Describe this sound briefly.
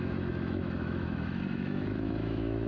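Dirt bike engine being ridden hard, heard close up from a camera on the bike: the pitch rises and falls over and over with throttle and gear changes.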